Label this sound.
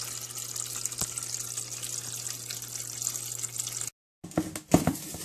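water dispenser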